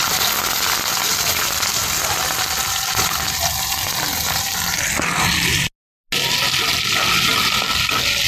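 Sliced onions and green chillies dropped into hot oil in a metal kadai: a loud sizzle as they hit the oil, settling into steady frying. A couple of sharp clicks stand out, and the sound cuts out briefly twice.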